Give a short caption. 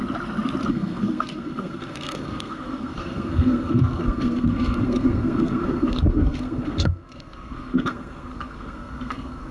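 Underwater pool sound during an underwater hockey game: a steady hum with many clicks and knocks from sticks and puck on the pool floor, and some bubbling.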